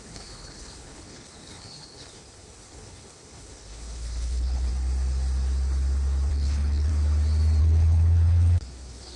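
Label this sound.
vehicle engine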